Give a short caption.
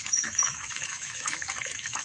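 A metal spatula stirs and scrapes a wok of thick spiced sauce, which crackles as it simmers, with many small clicks.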